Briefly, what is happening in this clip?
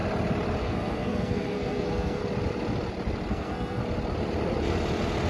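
A parked flatbed tow truck's engine idling steadily.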